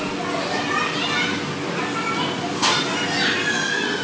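A crowd of children chattering and calling out, many voices overlapping with no single speaker standing out, and a brief sharp sound about three seconds in.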